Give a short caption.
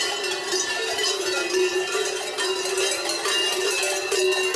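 Many cowbells clanging together without pause, worn by masked carnival figures as they walk, their ringing tones overlapping.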